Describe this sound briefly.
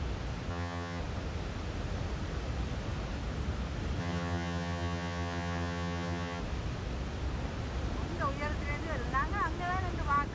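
Steady, loud rushing roar of Niagara Falls' falling water, mixed with wind, heaviest in the low end and growing slightly louder over the stretch.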